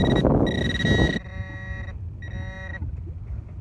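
A metal-detecting pinpointer pushed into beach sand sounds a steady high beep for about a second and a half, with a brief break, over the scrape of sand. Two shorter, buzzier beeps follow, signalling a metal target in the sand.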